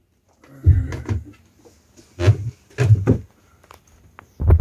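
A few separate dull knocks and bumps, the loudest just before the end: wooden cabin fittings and the bunk locker being handled.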